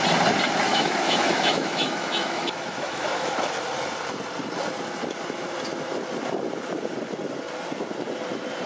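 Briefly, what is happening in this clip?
Kubota DC-105X rice combine harvester running.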